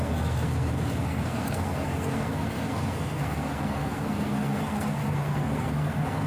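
Steady low background rumble with a faint hum.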